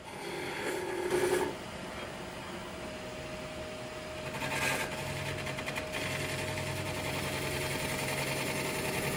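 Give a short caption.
Wood lathe turning a hollow vase form while a gouge cuts the spinning wood.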